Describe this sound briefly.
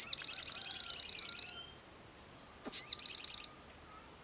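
Male olive-backed sunbird singing.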